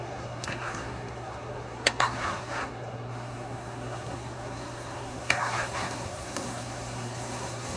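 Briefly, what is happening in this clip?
Chicken leg curry sizzling in a frying pan while a spoon stirs it, scraping and knocking against the pan a handful of times, over a steady low hum.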